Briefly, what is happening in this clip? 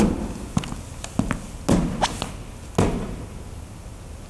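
Footsteps of shoes on a stage floor: scattered, irregular taps and thuds.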